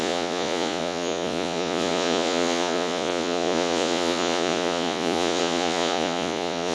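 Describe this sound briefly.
New York City L-line subway train rolling along the platform.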